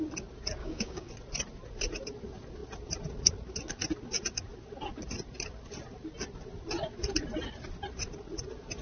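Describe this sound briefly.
Small scissors snipping notches into the curved seam allowance of a sewn fabric doll, clipping the curves before it is turned right side out. Many faint, quick snips at an uneven pace.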